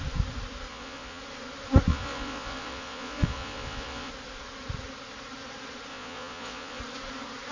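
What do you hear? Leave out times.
Honeybees buzzing around an open hive, a steady hum, with bouts of low rumbling at times. A few sharp knocks stand out.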